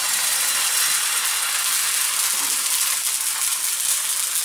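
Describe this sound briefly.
Thin pancake batter of flour and sparkling water sizzling in a hot, lightly oiled frying pan: a steady hiss.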